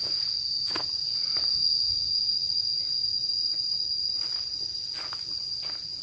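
Steady, high-pitched insect drone, with footsteps on a dirt path now and then.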